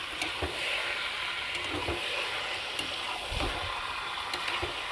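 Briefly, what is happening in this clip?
Duck meat sizzling in hot oil and spice paste in a karahi while a metal spatula stirs it, scraping and knocking against the pan now and then: the meat being fried down with the masala (kosha).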